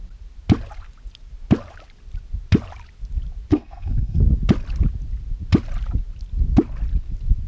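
A kvok, a simple 'svaeboy' catfish call, struck into the water about once a second, giving eight deep, sharp plops in an even rhythm. This is the sound used to call catfish up from the bottom to the bait.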